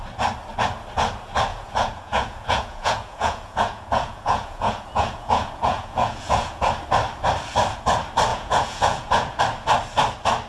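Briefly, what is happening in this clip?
GWR 'Castle' class 4-6-0 steam locomotive No. 7029 Clun Castle getting away with a train.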